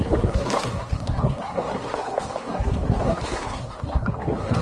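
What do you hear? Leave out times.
Double-bladed kayak paddle strokes: the blades dip and pull through the water on alternate sides, splashing, with water washing along the hull. Gusts of wind rumble on the microphone at times.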